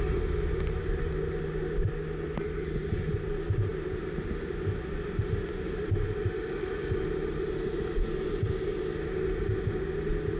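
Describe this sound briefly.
Heavy wrecker's diesel engine running steadily.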